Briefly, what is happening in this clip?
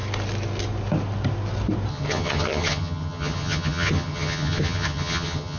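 Plastic cling wrap crinkling and crackling in irregular bursts as it is pulled and stretched over a glass bowl, over a steady low hum.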